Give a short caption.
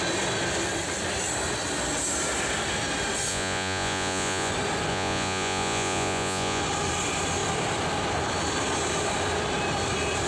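Freight train cars rolling past on the Union Pacific line, a steady loud rumble and clatter of wheels on rail with several sustained high squealing tones from the wheels.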